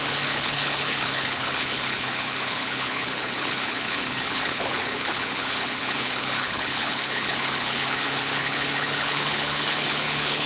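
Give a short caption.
Motorcycle engine running while riding.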